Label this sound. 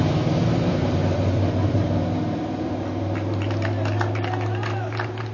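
car engine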